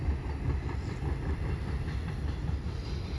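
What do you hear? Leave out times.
Steady low rumbling noise with a faint hiss over it, unbroken and without distinct events.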